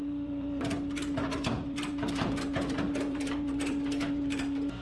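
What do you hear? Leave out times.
Flatbed tow truck running with a steady hum.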